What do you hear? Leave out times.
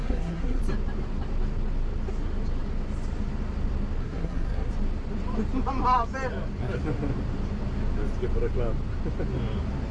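Bus engine and road noise heard from inside the cabin: a steady low rumble as the bus moves slowly.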